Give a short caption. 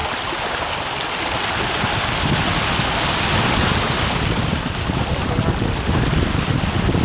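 Water rushing along the hull of a Hobie 33 sailboat moving under sail, mixed with wind noise on the microphone.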